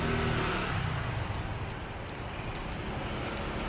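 A motor vehicle's engine revving as it passes, loudest in the first second and a half, over a steady low traffic hum.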